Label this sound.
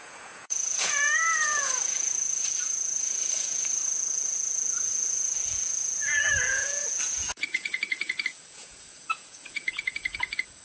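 cat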